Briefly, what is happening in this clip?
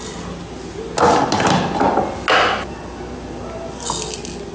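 Ingredients dropped into a small mixer-grinder jar: scattered clicks and knocks as garlic cloves and spices go in.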